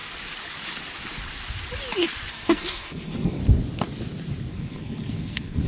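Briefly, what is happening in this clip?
Steady hiss of rain falling on the jungle foliage.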